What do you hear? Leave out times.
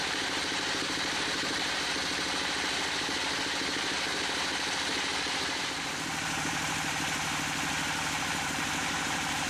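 A large band sawmill running steadily.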